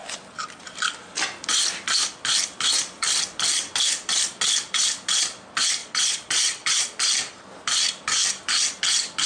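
Hand wire brush with a wooden block back scrubbed back and forth across red-hot forged steel on the anvil, a fast run of scraping strokes about three a second that starts about half a second in. It is brushing the scale off the hot steel.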